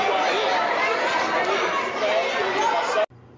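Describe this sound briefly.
Crowd chatter: many voices talking at once, echoing in a large hall.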